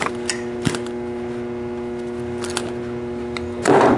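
Screwdriver backing the small brass fixed air-jet screw out of a Tecumseh snowblower carburetor: a series of small sharp metallic clicks, with a louder scraping clatter of the part being handled near the end.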